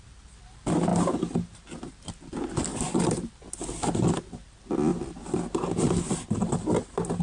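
Game cards and a cardboard card box being handled close to the microphone: irregular rustling, sliding and tapping that starts about a second in and goes on in uneven bursts.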